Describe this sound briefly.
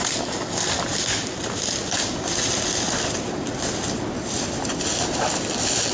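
Rustling and crackling of dry leaves and twigs, with scattered sharp snaps.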